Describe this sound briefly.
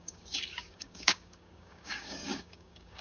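Tape being peeled off a wooden beehive box in several short ripping, rustling pulls, with a couple of sharp clicks in between.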